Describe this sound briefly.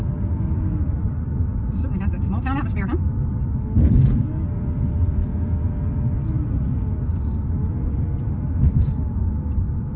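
Low, steady rumble of a van's engine and tyres heard from inside the cab while it drives.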